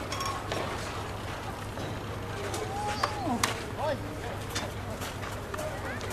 B. Radvilaitės str., Vilnius - Tennis court action
Sounds of the Bernardinai garden tennis court during busy hours. Recorded with ZOOM H5.